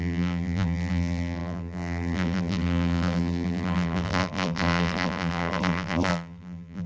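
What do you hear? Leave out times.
Knocks, taps and scrapes of a large plastic water jug and a PVC pipe being handled on wooden slats, over a steady low hum.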